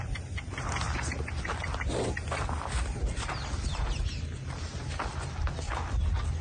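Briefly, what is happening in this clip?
Cattle hooves stepping on dry dirt: scattered scuffs and knocks.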